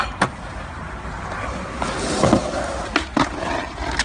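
Skateboard on concrete: a series of sharp wooden clacks as the board pops and lands, a couple of them close together about two and a half seconds in, with the wheels rolling over the concrete between them.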